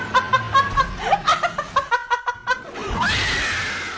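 A young woman laughing hard in rapid bursts, then about three seconds in letting out one long, high shriek that slowly drops in pitch and fades.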